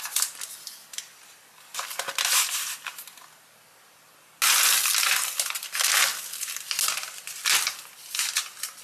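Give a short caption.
Plastic grocery packaging rustling and crinkling in several separate bursts, with short quiet gaps between them, as groceries are pulled from a delivery bag and handled.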